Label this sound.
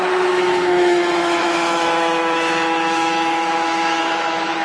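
go-kart engine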